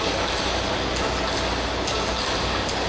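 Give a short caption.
Table tennis balls clicking off bats and tables at irregular intervals, from more than one table in play, over a steady low background hum.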